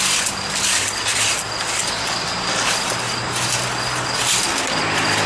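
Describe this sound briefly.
Small two-stroke gas hedge trimmer.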